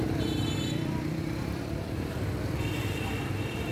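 Motor scooter engines running in street traffic: a steady low engine hum, with a thin high whine briefly about half a second in and again from about three seconds on.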